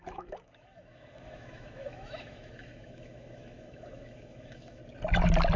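Muffled underwater sound of a swimming pool heard through a submerged action camera: a low, dull wash with faint gurgling. About five seconds in, loud splashing breaks in.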